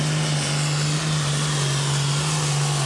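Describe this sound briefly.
International Super Farm pulling tractor's turbocharged diesel engine running flat out under load, dragging the sled with a steady, high-revving drone that holds one pitch throughout.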